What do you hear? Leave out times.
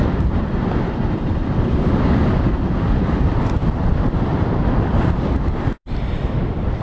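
Strong wind buffeting the microphone of a motorcycle riding on a gravel road, over the motorcycle's engine and the tyres on loose gravel.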